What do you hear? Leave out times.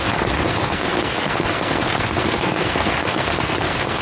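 Heavy rain pouring steadily on forest leaves and tents, a dense patter of drops with a few slightly heavier spells.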